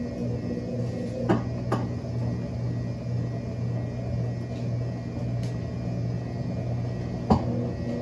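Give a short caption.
Brastemp BWH15 top-load washing machine draining, its motor and drain pump humming steadily as the basket turns with the load.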